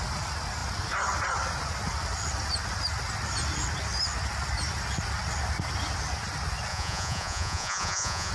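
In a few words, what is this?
dog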